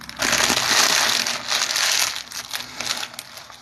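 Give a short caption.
Close, continuous crinkling and rustling.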